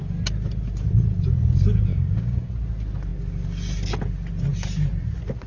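Low steady rumble of a car's engine heard from inside its cabin, with a few sharp clicks and a short hiss near the end.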